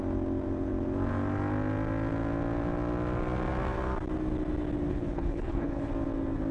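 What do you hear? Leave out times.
CFMoto 450NK's parallel-twin engine, with its 270-degree crank, running through a short stainless-steel SC Project replica exhaust while riding. The engine holds a steady note.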